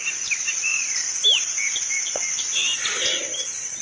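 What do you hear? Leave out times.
Birds calling in the trees: many short, quick falling chirps, over a steady high-pitched buzz.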